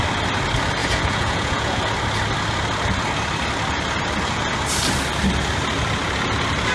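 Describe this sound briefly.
Fire department tower ladder truck's engine running as the rig pulls away.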